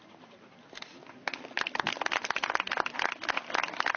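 Audience applauding, breaking out suddenly about one and a half seconds in as many quick, irregular claps.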